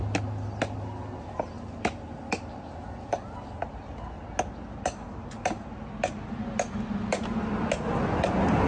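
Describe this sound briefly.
Machete chopping into a mature, dry-husked coconut held on a wooden stump.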